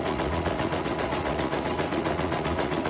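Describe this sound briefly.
CNY E900 portable computerized embroidery machine stitching a design: a fast, even needle rhythm over a steady motor hum. It is running smoothly on a test run, with no trouble.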